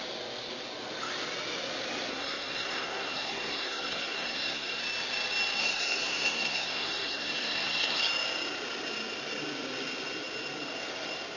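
Small electric radio-controlled helicopter in flight: a steady high motor-and-rotor whine that rises in pitch about a second in and then holds, with a single sharp click near eight seconds in.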